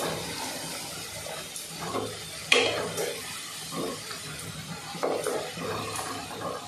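Coconut fritters deep-frying in hot oil in a wok: a steady sizzle and bubbling. A spatula knocks and scrapes against the pan a few times, sharpest about two and a half seconds in, as the fried pieces are turned and lifted out.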